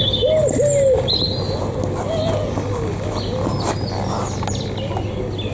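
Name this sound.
birds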